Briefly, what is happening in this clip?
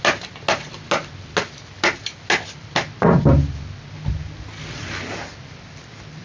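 A deck of tarot cards shuffled by hand.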